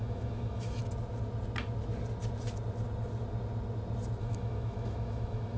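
Small metal parts being handled by hand: light scratchy ticks and one sharp metallic click with a brief ring about two seconds in, over a steady low hum.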